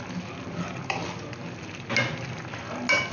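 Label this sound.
spoon stirring pan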